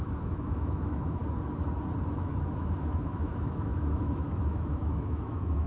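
Steady road and engine noise inside a moving car's cabin, a loud even low rumble with no distinct events.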